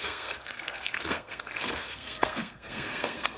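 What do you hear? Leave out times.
Close-up mouth sounds of eating whole marinated shrimp.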